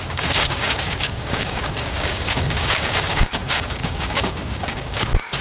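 Fiberglass cloth rustling and swishing as gloved hands lay small pieces of it onto a foam panel and smooth them flat, in irregular soft scrapes.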